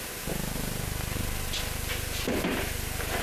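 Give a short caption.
Wooden or cardboard cases of liquor being stacked, with several dull knocks as the boxes are set down, some in quick pairs, over a steady low hum.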